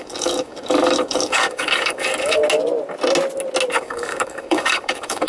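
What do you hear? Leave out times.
Wooden blocks and dowels being handled and fitted together on a steel workbench: a run of light knocks, taps and rubbing.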